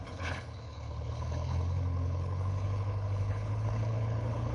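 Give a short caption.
Old JCB 3DX backhoe loader's diesel engine running under load as the machine works earth, its speed stepping up and down several times.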